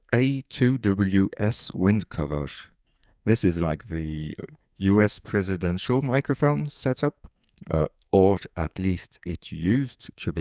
Speech > Solo speech
SM57 (A2WS cover) testing
Testing and some thoughts about the Shure SM57 and windcover as a speech microphone. Recorded with a SM57 and A2WS windcover, using a Tascam FR-AV2. Recorded indoors, in my bedroom which has way more reverb than id like... Date : 2025 05 26 I'm a mid 20s male if that's of any relevance. There's a few 1000hz tone to seperate some recordings. The middle one doesn't have the wind-cover.
talk, Mic-test, talking, hardware-testing, male, A2WS-Windcover